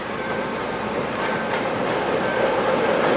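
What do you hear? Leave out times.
General Motors GR-12 W diesel-electric locomotive, with its twelve-cylinder two-stroke engine, pulling a passenger train past.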